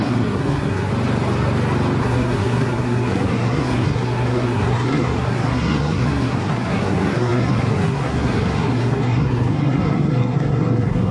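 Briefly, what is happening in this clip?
A moving ride vehicle running steadily: a constant low hum under an even rumble, with no change in level throughout.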